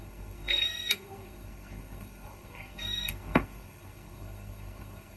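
Multimeter continuity beeper sounding twice, two short high beeps about two seconds apart, each marking a closed path through the relay harness's switched contacts. A sharp click follows shortly after the second beep.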